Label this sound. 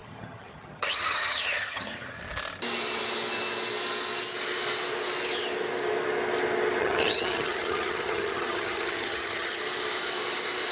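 angle grinder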